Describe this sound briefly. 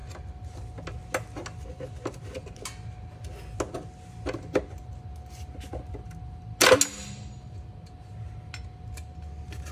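Metal tools clinking and knocking at irregular intervals against the old driveshaft carrier bearing support as it is worked loose.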